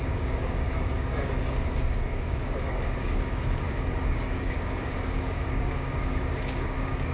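Upper-deck cabin noise of an Alexander Dennis Enviro400 MMC diesel double-decker bus travelling at speed: a steady engine drone and low road and tyre rumble.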